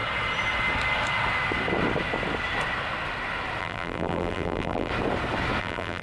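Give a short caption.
Boeing 737-700's CFM56 turbofan engines at takeoff power as the airliner accelerates down the runway: a steady rushing jet noise with a high fan whine over it. It grows louder and rougher.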